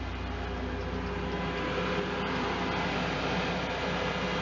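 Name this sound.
machinery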